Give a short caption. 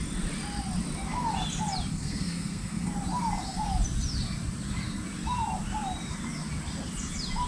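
Birds calling.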